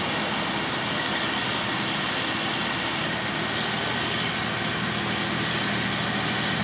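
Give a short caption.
Crane engine running steadily under load while hoisting a framed wall section.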